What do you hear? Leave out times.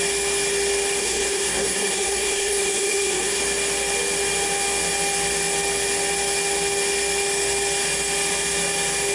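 CNC router spindle running with a steady whine over the hiss of its dust-extraction vacuum.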